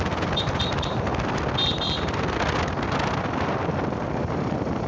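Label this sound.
motorcycle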